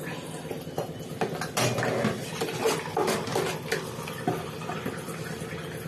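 Cooked dal being mashed and stirred in a metal pressure cooker pot, the utensil knocking against the pot's sides now and then, a few knocks louder than the rest.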